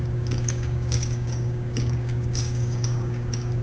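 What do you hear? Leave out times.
Poker chips clicking together in a player's hands: many small, irregular clicks, faint, over a steady low hum.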